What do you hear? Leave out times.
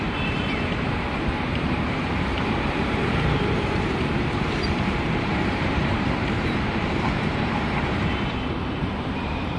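Steady outdoor street ambience: a low hum of distant traffic, with some wind on the microphone.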